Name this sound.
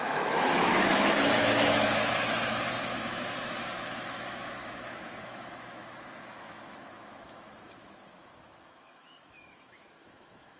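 van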